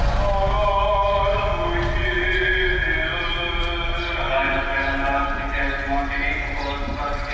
Fournes, Crete, street, church
morning mass in nearby chuech
Fournes, Greece, 26 April 2019